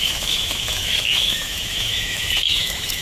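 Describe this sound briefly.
Night chorus of insects and frogs: a dense, fast high-pitched trilling and chirping.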